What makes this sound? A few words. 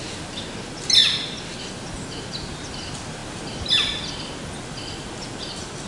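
bird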